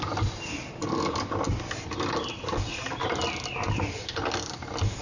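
Ratchet wrench clicking in irregular runs as a Kawasaki four-stroke engine's crankshaft is turned over slowly by hand at the pulley bolt, to check the valve timing.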